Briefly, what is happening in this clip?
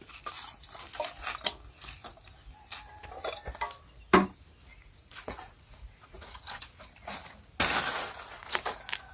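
Footsteps and a long stick crunching, scraping and rustling through dry plastic rubbish and debris.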